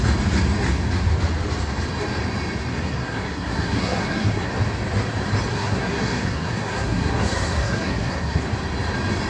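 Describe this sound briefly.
Loaded freight train of tank cars rolling past close by: a steady low rumble of steel wheels on rail, with a constant run of clicks and clacks as the wheels cross rail joints.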